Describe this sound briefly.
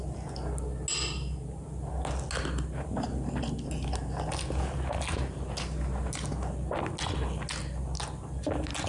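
Close-miked eating sounds: a person biting and chewing soft idli with sambar.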